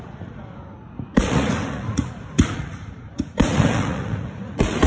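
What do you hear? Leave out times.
Consumer aerial fireworks being set off.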